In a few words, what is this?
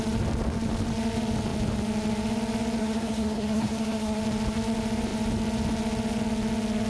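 car engine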